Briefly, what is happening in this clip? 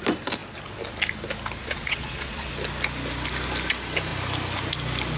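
A steady, high insect chorus trilling without a break, with scattered short clicks and smacks of someone chewing food.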